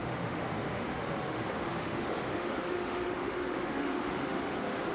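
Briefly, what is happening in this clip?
ChS2T electric locomotive pulling slowly past on departure with its train: a steady rushing noise with a low steady hum.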